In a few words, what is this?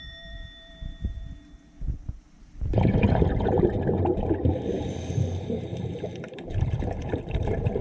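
underwater ambience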